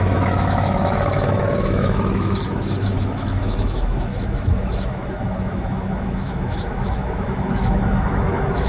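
Nestling birds chirping from a nest box: short, high chirps come quickly for the first few seconds, then more scattered. A steady low rumble runs underneath.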